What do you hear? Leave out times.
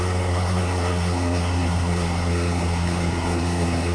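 Heavy diesel earthmoving machine running close by.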